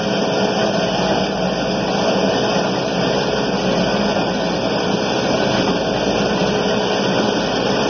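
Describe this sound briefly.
Homemade kite-line winding machine running steadily: a small electric motor turns a belt-driven can spool, winding kite line onto it with an even mechanical hum.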